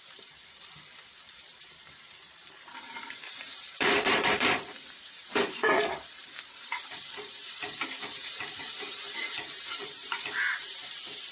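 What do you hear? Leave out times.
Chopped onions and vegetables sizzling gently in oil in a pan while being stirred with a metal spoon.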